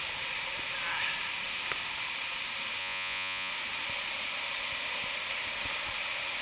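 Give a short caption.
Steady rush of river rapids and white water.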